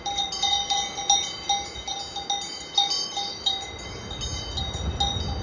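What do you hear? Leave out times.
Metal bells clanking and ringing irregularly, with several steady ringing pitches. They grow fainter in the last part, where a low rumble comes in.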